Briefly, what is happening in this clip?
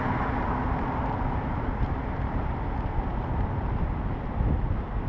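Wind rushing over the microphone of a camera riding on a moving bicycle: a steady low buffeting.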